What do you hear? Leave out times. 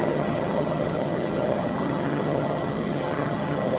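Steady high-pitched chorus of night insects.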